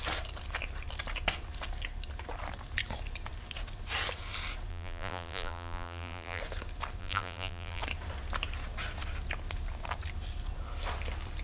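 Close-miked chewing and crunchy bites of egg and hash browns, many small wet mouth clicks and crackles spread evenly through, over a steady low rumble.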